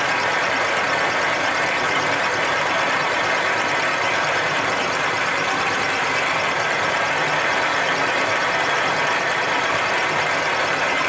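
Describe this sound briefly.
Metal lathe running under load while a two-wheel clamp-type knurling tool rolls a knurl into a rod spinning in the chuck.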